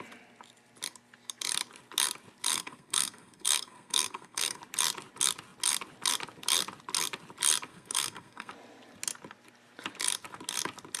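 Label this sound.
ratchet wrench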